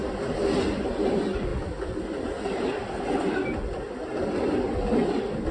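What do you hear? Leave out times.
Train rolling directly over a microphone placed between the rails: a loud, steady rumble of wheels and undercarriage, with occasional clacks of the wheels on the rails.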